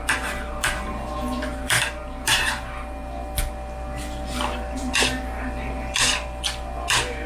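Irregular clicks and taps of metal chopsticks and a fork against ceramic plates while cutting a fried egg and picking up noodles, with eating sounds between them, over a faint steady hum.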